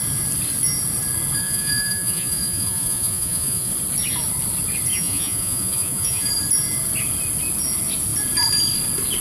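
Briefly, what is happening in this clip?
Small birds chirping and calling on and off in a rural pasture.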